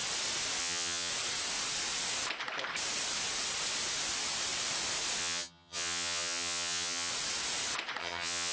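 Loud, even static hiss with no pattern in it, dropping out briefly about five and a half seconds in and again near the end.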